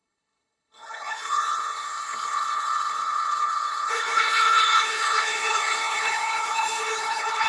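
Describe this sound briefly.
Table-mounted router spinning up with a rising whine and settling into a steady run.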